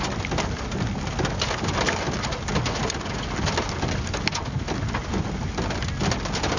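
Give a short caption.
Steady rain falling on a nearby surface, dense fine ticks over a heavy low rumble.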